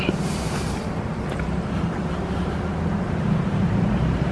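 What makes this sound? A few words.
rumble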